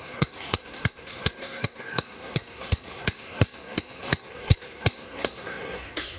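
Hammer blows on a steel drift punch, driving a part down onto a gearbox shaft: sharp metal-on-metal strikes, about three a second, stopping about five seconds in.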